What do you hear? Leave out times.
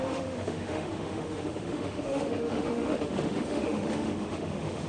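Shop ambience: a steady low machine hum under an indistinct murmur.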